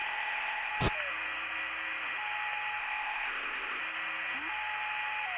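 Old-radio-style hiss with a faint tune of long held tones that step to a new pitch every second or two, and a single sharp click about half a second in.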